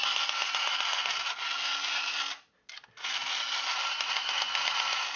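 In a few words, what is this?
pencil sharpener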